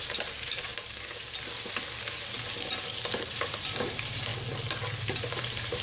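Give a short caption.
Lemongrass and mushroom stems sizzling in oil in an aluminium pot, stirred with long wooden chopsticks. A steady frying sizzle runs under frequent short clicks and scrapes as the chopsticks knock against the pot.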